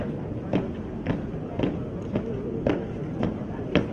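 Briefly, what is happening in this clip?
Honor guard soldiers' boots striking stone paving in a slow ceremonial march.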